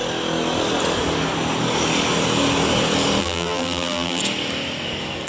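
A motor vehicle's engine going past: a steady hum that swells to its loudest midway and then fades. A brief high squeak comes near the end.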